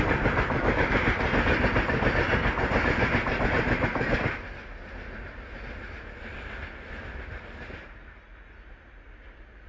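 Freight train of open-top goods wagons passing close by, its wheels clattering rapidly over the rails. The noise drops suddenly about four and a half seconds in as the last wagon goes by, then fades to a fainter rumble as the train pulls away.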